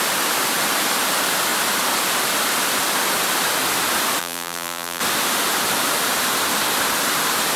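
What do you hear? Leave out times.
Steady rushing of water cascading over stepped rock ledges into a shallow stream, an even hiss with no breaks.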